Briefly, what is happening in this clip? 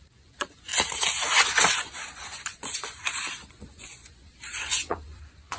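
Sheets of scrapbook paper being handled and leafed through, rustling and sliding against each other in irregular stretches, with occasional small ticks and taps.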